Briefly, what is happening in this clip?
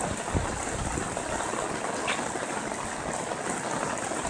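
Heavy rain pouring down onto a flooded street, a steady dense hiss.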